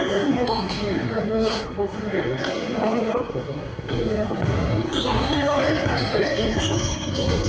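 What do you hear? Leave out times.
Basketball bouncing on a hardwood gym floor, with players calling out indistinctly, echoing in a large hall.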